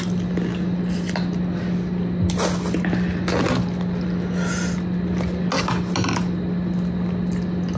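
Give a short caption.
Boiled crawfish being peeled by hand and picked through in a pan with a metal spoon: scattered small clicks and crackles of shell and spoon.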